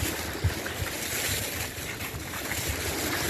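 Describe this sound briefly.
Wind buffeting the microphone over the steady wash of surf on the shore.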